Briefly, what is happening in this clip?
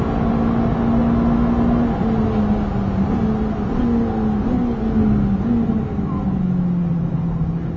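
Ferrari 458 Italia's V8 engine pulling at high revs, its pitch rising slightly.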